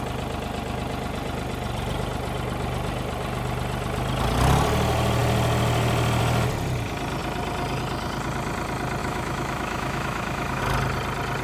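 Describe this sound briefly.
New Holland TN75 tractor's diesel engine running steadily just after a start, while the front loader is raised.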